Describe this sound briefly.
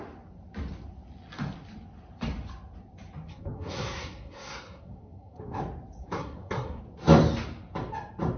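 Irregular wooden knocks, bumps and scraping as a thin plywood bulkhead template is shifted and worked into place.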